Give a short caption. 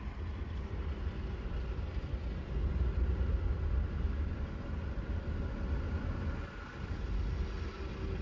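WashTec touch-free automatic car wash heard from inside the car: a steady low rumble of the machinery and water spraying onto the car.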